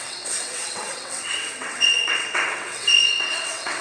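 Chalk writing on a blackboard: scratchy strokes in the second half, with a couple of brief high squeaks.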